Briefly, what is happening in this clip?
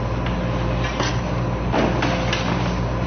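Metal serving tongs clicking and tapping against metal baking trays as pan dulce is picked off a bakery rack: a scattering of sharp clinks.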